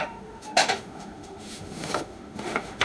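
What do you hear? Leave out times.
A table saw running as a wooden board is fed through the blade.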